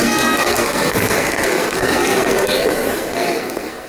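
Church congregation clapping and calling out in response to the preacher, fading away near the end.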